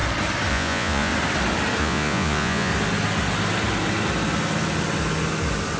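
Large farm tractor's diesel engine running steadily under load while pulling a mounted plough through the soil.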